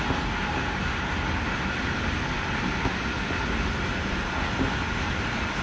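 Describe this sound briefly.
Electric passenger train running steadily along the rails: a continuous rumble of wheels on track, with a faint steady whine and occasional light ticks.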